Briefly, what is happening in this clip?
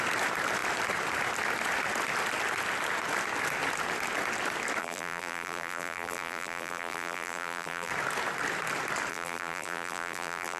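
Audience applauding.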